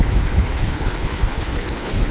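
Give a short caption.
Moving air buffeting the microphone, a low, uneven rumble, over a faint steady hum.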